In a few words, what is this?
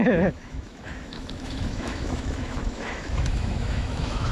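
wind noise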